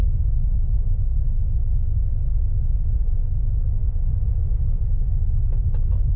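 Steady low rumble of a Volvo semi-truck's engine and road noise, heard inside the cab at highway speed. A few short clicks or rattles come about five and a half seconds in.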